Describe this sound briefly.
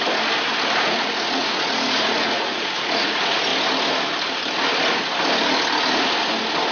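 Electric-motor-driven industrial wood chipper (Kenobi 500EB) running and chipping wood, a dense steady crackle and rattle of chips over the steady hum of the motor and conveyors.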